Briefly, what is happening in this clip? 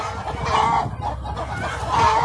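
Layer hens clucking.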